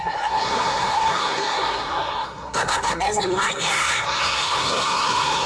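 A crowd of young children shouting together in unison: two long drawn-out shouts of about two and a half seconds each, with a short break about halfway through.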